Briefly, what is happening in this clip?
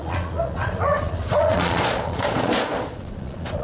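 Dogs barking in quick, repeated runs, broken by several loud, noisy clattering bursts.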